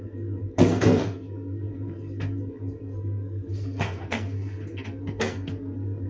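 A small bin being handled and set into a ceramic bathroom sink: a loud clatter about half a second in, then a few short, sharp knocks between about three and a half and five and a half seconds in, over a steady low hum.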